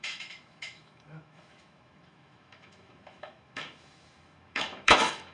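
Painting tools being handled at a wooden easel: a string of short clicks, knocks and brief scrapes, with a louder double knock near the end.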